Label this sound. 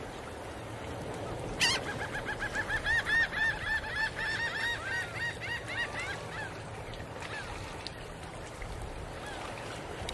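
bird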